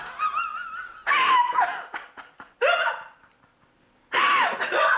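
Hearty laughter coming in bursts, with a Yorkshire terrier's high wavering whine in the first second.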